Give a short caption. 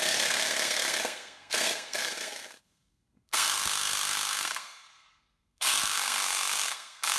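Airsoft electric gun gearbox firing on full auto.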